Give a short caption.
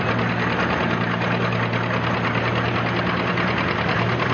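Antique farm tractors pulling a concrete-block weight sled under load. First a John Deere two-cylinder engine works hard, its note shifting up and down.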